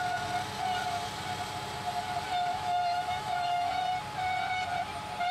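Farm tractor running while pulling a corn planter, a steady high whine sitting over the engine's low rumble.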